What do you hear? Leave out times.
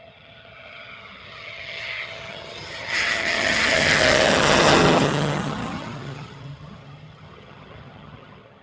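Eurofighter Typhoon's twin EJ200 turbofan engines on landing approach, passing low overhead. A steady whine drops in pitch as the jet goes over.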